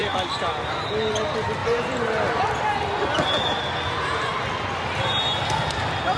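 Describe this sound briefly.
Busy hall of a multi-court volleyball tournament: overlapping chatter and shouts from players and spectators, volleyballs being struck and bouncing with sharp smacks, and sneakers squeaking on the court floor.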